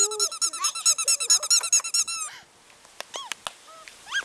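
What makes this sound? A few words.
puppy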